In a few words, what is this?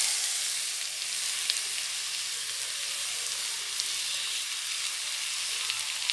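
frying food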